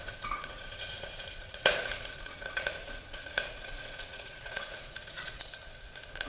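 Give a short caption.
Garlic and chillies sizzling and crackling in hot ghee in a pan, stirred with a spoon that scrapes and clicks against the pan.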